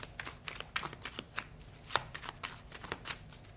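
Deck of tarot cards being shuffled by hand: a faint, irregular run of soft card clicks and flutters, with one sharper snap about halfway through.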